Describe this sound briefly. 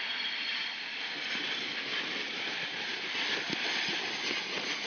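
Four-engine RC-135 jet on final approach with its landing gear down, its turbofan engines whining and rushing as it comes in low and passes close.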